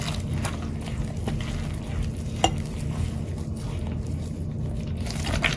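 Hands mixing and squeezing crumbly dough of flour and semolina in a glazed bowl: soft rustling and squishing with a few faint ticks against the bowl. A steady low hum runs underneath.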